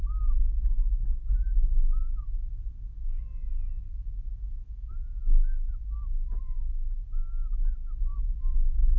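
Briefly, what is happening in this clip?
Low steady rumble of a car driving, as picked up by a dashboard camera inside the cabin.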